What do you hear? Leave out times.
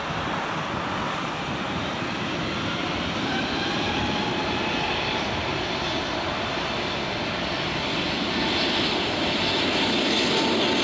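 Airbus A321-211's twin CFM56 jet engines running as the airliner taxis slowly: a steady jet rumble with a faint whine that drifts a little in pitch.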